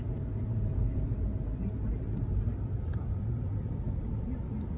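Steady road and engine noise heard inside a car's cabin while driving on a wet motorway: an even low rumble with a few faint ticks.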